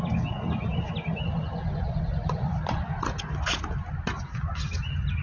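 Tennis ball struck by rackets and bouncing on a hard court during a doubles rally: a few sharp pops spaced about half a second apart near the middle. A steady low rumble and faint bird chirps run underneath.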